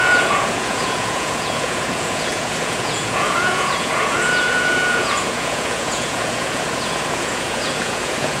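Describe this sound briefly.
Birds calling over steady outdoor ambience.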